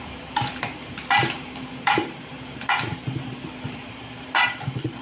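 Metal spoon clinking and scraping against a stainless steel mixing bowl as pieces of grilled pork, liver and sliced onion are tossed in their dressing: sharp ringing clinks about every second, with a quicker few near the end.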